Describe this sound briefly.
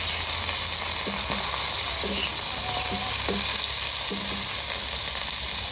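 Snake pieces frying in shallow oil in a nonstick wok: a steady sizzle, with a few clicks of metal tongs against the pan as they are turned.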